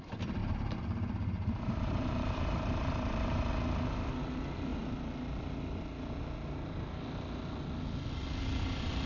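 Small outboard motor on an inflatable dinghy running at a steady pace under way, a continuous drone mixed with rushing wind and water.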